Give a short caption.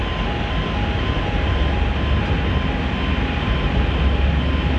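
Colas Rail class 37 diesel locomotive.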